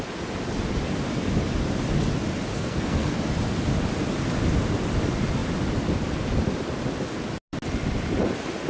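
Heavy hurricane-driven surf breaking on the beach, a loud, steady roar mixed with wind buffeting the microphone. The sound cuts out for an instant about seven and a half seconds in.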